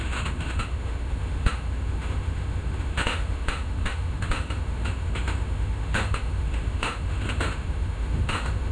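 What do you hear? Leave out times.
Two balisong (butterfly) knives being flipped and caught, their metal handles and blades clicking and clacking against each other in irregular runs, with several louder clusters of clacks.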